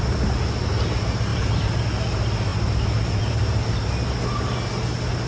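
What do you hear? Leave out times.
Insects chirring in a steady, high-pitched drone, over a constant low background rumble.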